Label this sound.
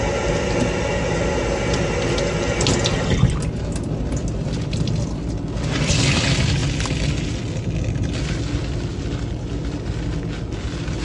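sink tap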